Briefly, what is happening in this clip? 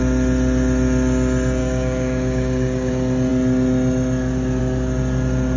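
A machine running steadily at constant speed: a steady hum made of several fixed tones over a hiss.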